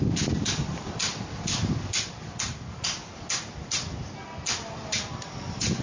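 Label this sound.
ratchet wrench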